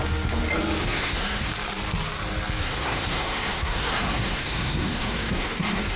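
Seared chicken breasts sizzling steadily in a hot cast-iron skillet.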